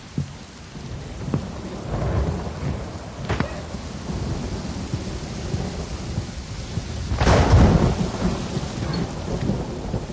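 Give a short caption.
Heavy rain pouring onto pavement in a thunderstorm, with a steady hiss.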